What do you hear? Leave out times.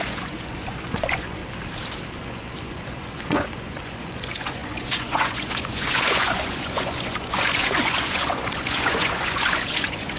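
Hand dip net scooped through shallow muddy water: repeated splashes and sloshes, with water trickling and dripping from the mesh as it is lifted.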